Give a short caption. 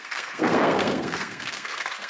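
Audience applauding.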